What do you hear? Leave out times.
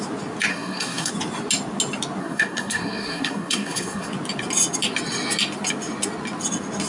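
Small metal model parts and a small screwdriver clicking and tapping as screws are worked into a T-800 model's head assembly.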